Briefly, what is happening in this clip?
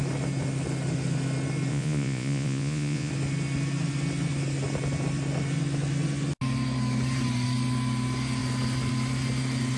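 Buran snowmobile engine running at a steady cruise, heard from the rider's seat.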